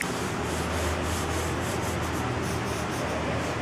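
Pencil drawing on sketchpad paper: a run of short scratchy strokes, with one sharp click a fraction of a second in, over a low steady hum.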